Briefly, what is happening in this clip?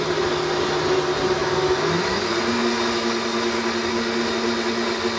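K-Tec Champ HP blender running steadily, blending a thick frozen-berry and spinach smoothie.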